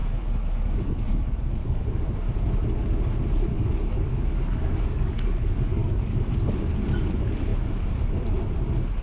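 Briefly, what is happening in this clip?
Steady low wind rumble on a ride-mounted action camera's microphone from riding along a road.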